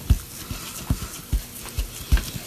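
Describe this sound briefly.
Clear acrylic stamp block pressed and rocked down onto card stock on a tabletop.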